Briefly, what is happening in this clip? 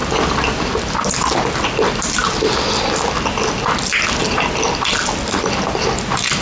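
Close-up mouth sounds of eating Indomie goreng fried noodles and spicy smashed fried chicken: wet chewing, lip smacks and noodles slurped in, as a dense, irregular run of small clicks.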